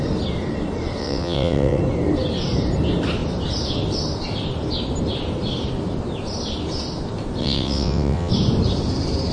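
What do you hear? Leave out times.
Birds chirping.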